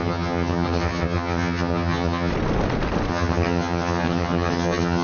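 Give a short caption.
Mountain bike tyres rolling fast over loose gravel and stones, a dense crunching rumble with wind buffeting the action-camera microphone.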